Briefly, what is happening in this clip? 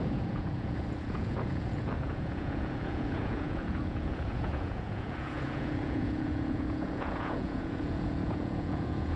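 Yamaha XT250's single-cylinder engine running under way at a steady pace, with wind noise over the microphone.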